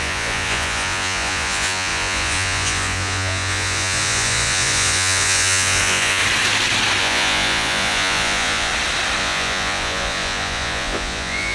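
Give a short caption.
Cars driving through a flooded street, water sloshing and splashing around their wheels in a steady rush, with car engines running.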